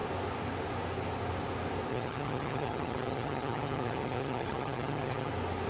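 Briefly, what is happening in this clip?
Steady low hum with a hiss over it, unchanging throughout.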